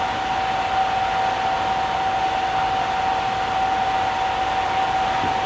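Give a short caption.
Steady mechanical hum of a ferry's machinery and ventilation, with a constant mid-pitched whine over an even rushing noise.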